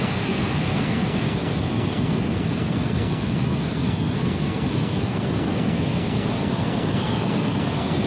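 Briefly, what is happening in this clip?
Ocean surf breaking on a beach, a continuous wash of waves.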